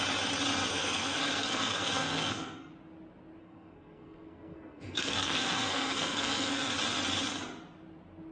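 Plasma cutter cutting steel, two steady hissing cuts of about two and a half seconds each with a pause between, over a low steady hum.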